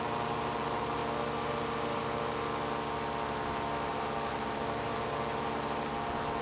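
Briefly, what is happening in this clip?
Tandem paramotor's engine and propeller running steadily in flight: a constant, unchanging drone made of many even tones over a rush of noise.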